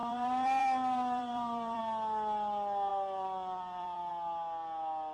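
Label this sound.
warning siren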